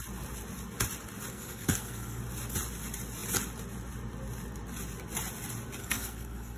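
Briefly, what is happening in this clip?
Thin clear plastic bag crinkling and rustling in irregular sharp crackles as it is waved about, over a low steady hum.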